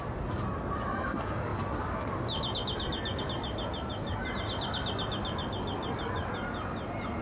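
Doorbell ringing with a rapid, even trill of high chirps, about seven a second, starting a couple of seconds in and running about four seconds with one short break.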